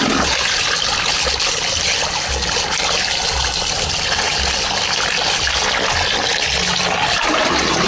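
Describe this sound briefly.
Water from an outdoor tap splashes into a plastic colander as whole croaker fish are rubbed clean by hand. The water runs steadily, with a few louder splashes and sloshes along the way.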